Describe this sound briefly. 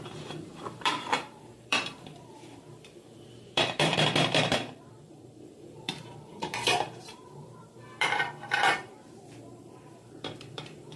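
Stainless steel plate and steel dhokla tin knocking and clinking against each other as the tin is upturned onto the plate to turn out the steamed dhokla. Scattered knocks.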